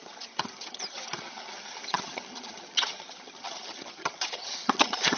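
Basketball bouncing on an asphalt court: irregular sharp thuds as it is dribbled, with a couple of short high squeaks near the end.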